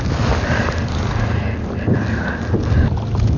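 Wind and water noise around a small aluminium boat: a steady low noise with a couple of faint knocks.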